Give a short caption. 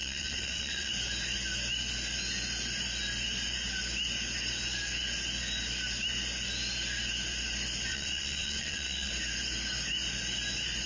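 A steady chorus of chirping insects calling together at a high, even pitch, with a low steady hum beneath it.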